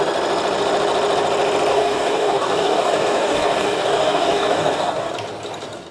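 Sewing machine running steadily, stitching a seam, then slowing and stopping near the end.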